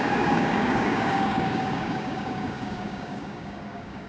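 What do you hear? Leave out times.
Tatra KT8D5 articulated tram rolling through a curved junction: wheels clacking over the rail crossings and points, with held high squeals from the wheels on the curve.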